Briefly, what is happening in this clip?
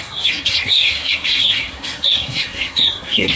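Purple martins chattering from their gourd houses.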